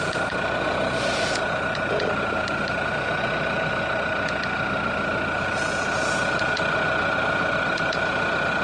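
Dacia Duster's engine idling steadily, with a constant whine over the hum. A dozen or so light clicks are scattered through it.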